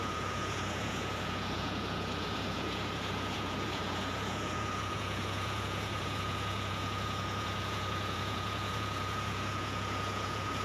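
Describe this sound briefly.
New Holland 3630 tractor's diesel engine running steadily, driving a PTO water pump, mixed with the rush of water gushing from the pump outlet into the channel. A steady high whine sits over the engine's low hum.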